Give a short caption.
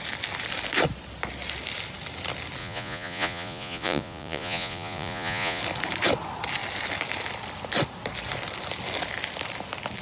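Blue foam-bead slime (floam) being pressed, poked and squeezed by hand in a plastic tub.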